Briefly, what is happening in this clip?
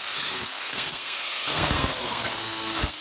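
Angle grinder grinding a metal horseshoe in a vise.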